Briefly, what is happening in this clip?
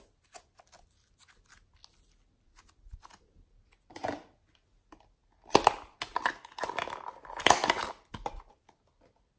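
Small plastic containers of slime add-ins being handled and opened close to the microphone: short scattered bursts of plastic handling noise with quiet gaps.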